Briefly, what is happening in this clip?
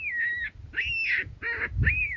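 Animal calls.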